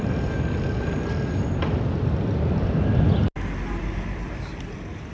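Wind rumbling on the microphone while cycling along a paved street. It cuts off suddenly about three and a half seconds in, and quieter outdoor ambience follows.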